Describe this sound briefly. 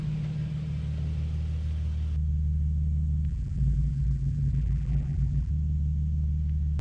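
A 2010 Infiniti G37 coupe's 3.7-litre V6 idling through a catless exhaust and cold air intake: a steady low drone.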